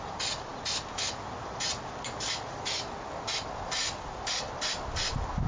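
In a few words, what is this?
spray paint can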